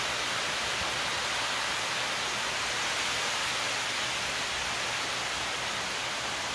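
Heavy rain pouring down in a strong storm: a steady, dense hiss that does not let up.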